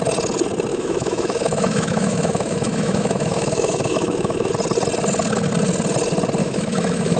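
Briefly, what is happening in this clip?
Abrasive stone on a guided sharpening system's rod, stroked back and forth over a CPR-steel knife blade.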